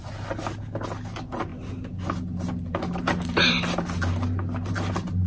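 Paper rustling and scraping as a greeting card is pushed back into its envelope, with a brief louder scrape about three and a half seconds in, over a low steady hum.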